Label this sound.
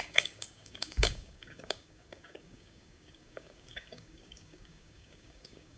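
chewing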